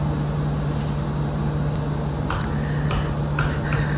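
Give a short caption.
Steady low mechanical hum with a thin, high, steady whine, and a few light clicks and taps.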